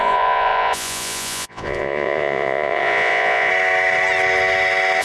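Sierra Railway #28's steam locomotive whistle blows a short blast, then a burst of TV-static hiss. It then sounds a longer steady blast of about three and a half seconds, which is cut off by another burst of static hiss.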